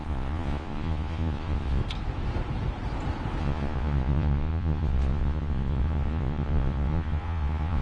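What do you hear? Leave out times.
Steady wind rush on a bicycle-mounted camera's microphone, with tyre and road noise, from riding at about 40 km/h in a road-bike group.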